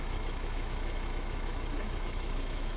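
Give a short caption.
Large vehicle engine idling steadily, a constant low drone with no change in speed.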